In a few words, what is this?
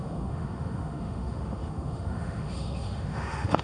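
crow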